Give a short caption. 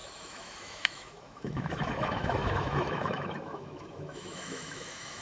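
A scuba diver breathing through a demand regulator, heard from an underwater camera housing. Hissing inhalations alternate with noisy gushes of exhaled bubbles, about five slow breaths in all.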